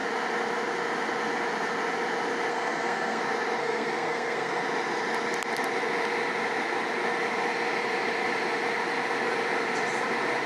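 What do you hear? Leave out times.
Steady interior noise of a SunRail commuter train passenger car: a constant hum with a steady tone through it, and a few light clicks.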